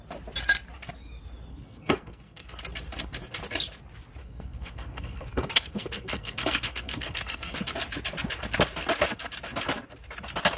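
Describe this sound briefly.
Socket ratchet clicking in quick runs as the engine-mounting bolts are undone from the underside of a lawn mower deck, with scattered metal clinks and knocks of the tool against the deck.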